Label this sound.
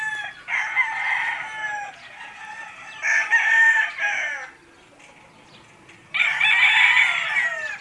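rooster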